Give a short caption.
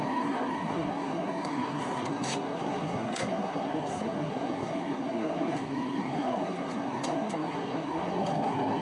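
Gautrain electric multiple unit running at speed through a tunnel, heard from inside the driver's cab: a steady rumble of wheels on rail. A few sharp clicks cut through it.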